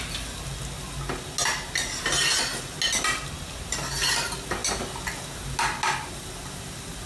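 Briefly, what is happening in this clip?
Sliced onions frying in hot oil in a kadai with a soft, steady sizzle, broken by irregular clinks and scrapes of a utensil against a cooking pot, a dozen or so times.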